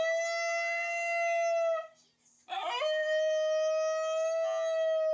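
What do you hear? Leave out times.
Basenji dog howling.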